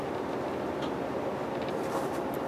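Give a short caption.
Steady mechanical drone with a faint constant hum, running evenly without change.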